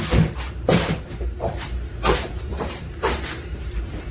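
Soft footsteps and shuffling on foam floor mats: a handful of brief, muffled thuds and rustles about half a second to a second apart, over a low steady hum.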